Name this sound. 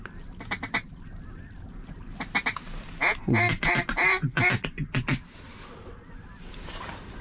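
duck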